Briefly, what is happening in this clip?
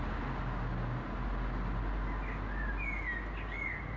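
Outdoor ambience.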